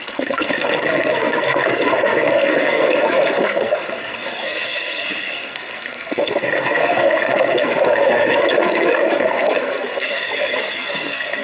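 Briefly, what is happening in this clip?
Scuba diver breathing through a regulator underwater.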